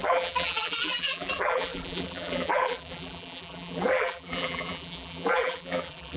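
Pit bull barking at the front door in short, sharp barks about a second apart, alarm-barking at what it takes for an intruder breaking in.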